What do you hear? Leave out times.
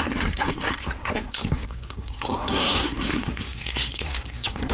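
Close-miked crunching and chewing of crispy fried chicken, in irregular crackly bites and chews.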